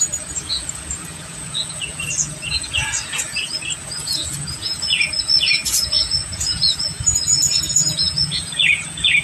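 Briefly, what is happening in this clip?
Small birds chirping and calling over and over in short, high, quickly falling notes.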